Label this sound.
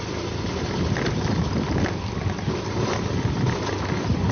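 motorcycle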